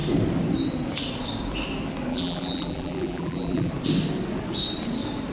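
Pen writing on lined notebook paper: a faint run of short, high, scratchy strokes, one after another.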